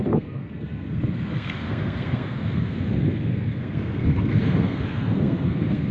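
Wind buffeting the microphone over the steady wash of waves on the shore.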